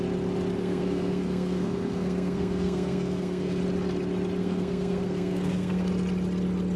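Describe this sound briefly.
Coin-operated drinking-water vending machine running with a steady hum as water pours into a large plastic bottle.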